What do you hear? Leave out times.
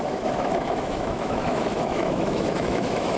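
Longboard urethane wheels rolling over rough asphalt: a steady, even rumble throughout.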